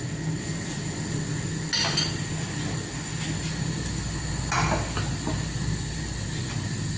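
Two sharp clinks of cookware, a pan and utensils knocked together, almost three seconds apart, each with a short ring, over a faint steady background hum.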